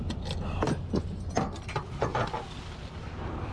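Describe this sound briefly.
Heavy truck's diesel engine running steadily.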